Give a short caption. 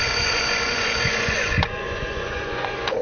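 Huina RC excavator's small electric motors and plastic gearboxes whining as it slews its turret and lifts a bucket of soil, with some low knocks from the machine's moving parts.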